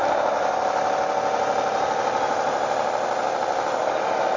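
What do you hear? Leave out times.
Detroit Diesel Series 60 diesel engine of an MCI D4500 coach bus running under way, heard from inside the bus as a steady loud drone. A high whine rises and falls several times over it. The audio has been filtered to remove passengers' voices, which gives it an odd, processed quality.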